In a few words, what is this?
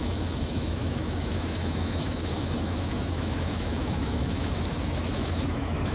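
garden hose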